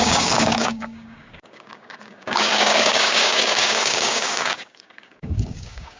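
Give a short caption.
A car tyre rolling over and crushing a row of puffed-rice sticks.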